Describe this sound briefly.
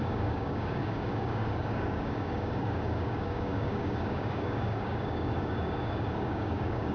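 Steady fighter-jet cockpit noise in flight: a loud, even rumble of engine and airflow heard inside the closed canopy, with a faint steady hum over it.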